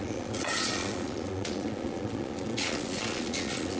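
Oil sizzling faintly in a nonstick frying pan, heated with garlic for toasting rice, with two brief rustles about half a second and near three seconds in as a wooden spoon stirs.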